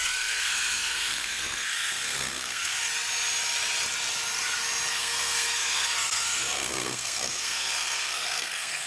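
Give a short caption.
Electric masonry drill boring into the mortar joints of a brick wall, running steadily to loosen the bricks for removal.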